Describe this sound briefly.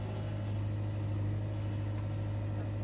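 Diesel engine of a JCB 3DX backhoe loader running steadily with a deep hum as the backhoe digs and loads soil, with a few faint knocks.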